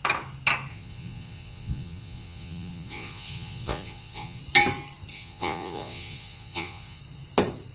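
Cooking utensil clinking and knocking against a cooking pot while the contents are stirred, about nine short irregular knocks over a steady low hum.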